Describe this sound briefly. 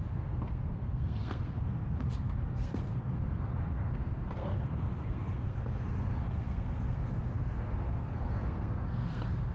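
Tennis balls being struck by racquets and bouncing on a hard court: sharp pops at irregular intervals, a few of them louder, over a steady low rumble.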